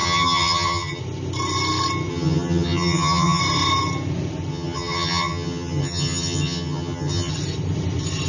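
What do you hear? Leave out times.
Bench grinder motor running steadily while a steel blade made from an old file is pressed against the grinding wheel in short passes, each pass a high ringing screech. About seven passes, the first and third the longest.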